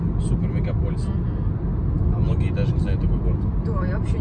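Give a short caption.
Steady low rumble of road and engine noise inside a moving car's cabin, with faint voices under it.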